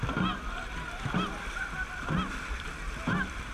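Dragon boat crew paddling in unison at about one stroke a second, each stroke marked by a short shout, over the splash and rush of water along the hull and wind.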